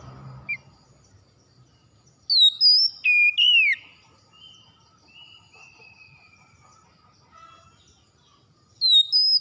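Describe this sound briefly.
Oriental magpie-robin singing.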